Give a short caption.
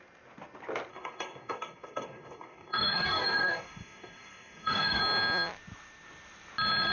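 A stretch of clattering and rustling.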